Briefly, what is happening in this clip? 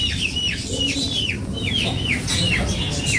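A bird chirping over and over.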